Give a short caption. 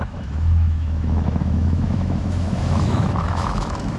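Jeep Grand Cherokee WK2 engine running low and steady as the SUV drives slowly through snow, with wind buffeting the microphone.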